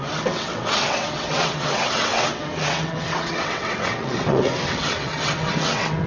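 Hand plastering float scraped and rubbed in repeated strokes over fresh cement render on a wall edge, about two strokes a second, over a faint steady hum.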